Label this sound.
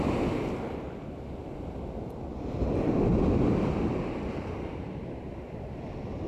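ocean waves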